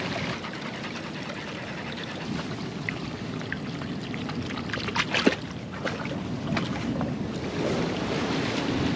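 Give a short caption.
Ocean surf breaking on a rocky lava shoreline, a steady wash of water with wind on the microphone.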